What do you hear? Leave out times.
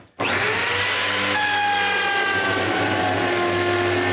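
Power drill in a drill guide boring a dog hole with a 3/4-inch carbide-tipped Forstner bit.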